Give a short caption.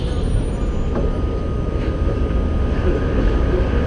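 T8M-700IT articulated tram rolling along the rails with a steady low rumble. A faint whine rises and falls in pitch at times.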